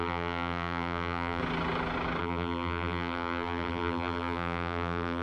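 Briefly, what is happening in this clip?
Helicopter hovering overhead, a steady drone that holds level throughout, with voices of people on the street under it.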